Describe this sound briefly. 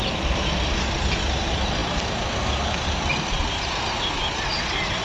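Small birds chirping now and then over an uneven low rumble of wind.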